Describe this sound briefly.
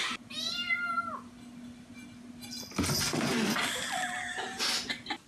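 A cat meowing several times: two short faint meows.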